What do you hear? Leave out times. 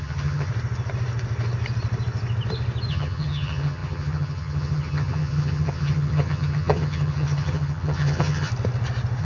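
Horse cantering on soft arena dirt, its hoofbeats faint, under a steady low mechanical drone that runs throughout.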